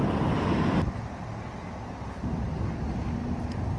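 Outdoor street ambience: a steady rush of road traffic and wind noise that drops abruptly about a second in to a quieter low rumble.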